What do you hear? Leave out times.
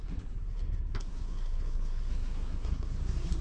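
Steady low rumble of a heavy goods vehicle's engine and road noise, heard from inside the cab, with a few faint clicks.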